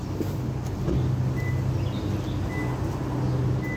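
A vehicle engine idling with a steady low hum, with a couple of short knocks and three faint, short high beeps about a second apart.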